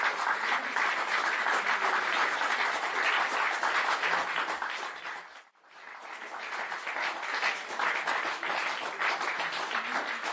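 Theatre audience applauding. The clapping breaks off briefly about five and a half seconds in, then builds back up.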